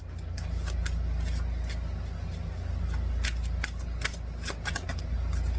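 Tarot cards being handled and shuffled: scattered sharp clicks and slaps of the cards, over a steady low hum that runs throughout.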